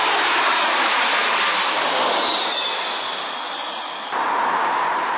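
Jet aircraft engine noise, loud and steady, with a faint falling whine about halfway through; it starts abruptly and steps up again near the end.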